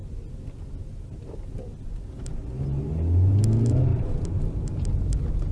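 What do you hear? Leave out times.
Car engine and road noise heard from inside the cabin.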